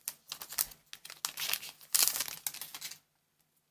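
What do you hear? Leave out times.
Wixoss trading cards being handled in a stack, slid and flicked from one hand to the other.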